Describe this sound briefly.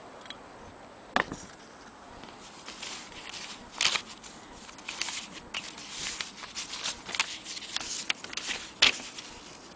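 Paper sheets and envelopes being handled and shuffled, crackling and rustling in irregular bursts.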